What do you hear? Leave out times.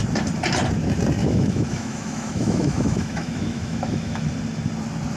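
JCB 3DX backhoe loader's diesel engine running under hydraulic load while the backhoe digs, its note rising and falling with each dig and swing. A few sharp clanks and scrapes come from the steel bucket striking stones.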